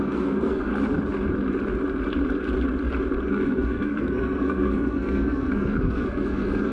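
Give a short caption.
Vehicle engine running steadily at low road speed, heard from a camera on the moving vehicle, with a constant low rumble of road noise.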